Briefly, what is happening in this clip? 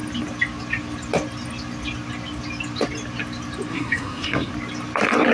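Cat pawing at a plastic ball-in-track toy with a cardboard scratch pad: scattered light clicks and taps.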